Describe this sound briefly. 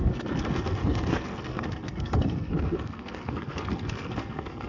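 Mountain bike riding fast down a dirt singletrack: a steady rush of tyre noise with frequent rattles and knocks from the bike over bumps.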